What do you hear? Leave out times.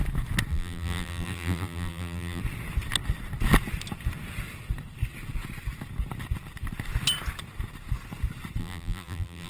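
Mountain bike riding fast down a rough gravel trail, heard from on the bike: a constant low rumble of tyres and wind with steady rattling and crunching over stones, and a few loud sharp knocks from hard bumps.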